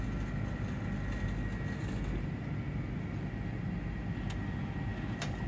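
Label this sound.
spoon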